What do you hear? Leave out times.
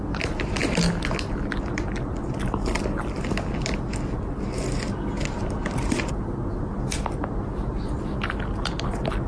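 Bichon Frise chewing small pieces of dog treat, with irregular sharp crunches and clicks of the jaws.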